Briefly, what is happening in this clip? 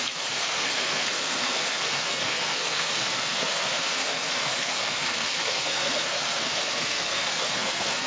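Steady rushing of water from a small waterfall splashing into a shallow rocky stream.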